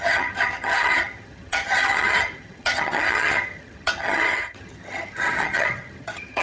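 Hand file rasping across a small machined steel part held in a bench vise, in about eight slow strokes, roughly one a second, deburring and cleaning up the freshly turned piece. The last stroke, near the end, rings with a steady high tone.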